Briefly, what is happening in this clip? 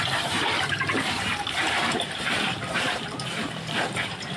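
Water pouring steadily from a pipe into a half-full metal barrel, with the repeated hiss of milk squirting into a plastic bucket as a cow is milked by hand.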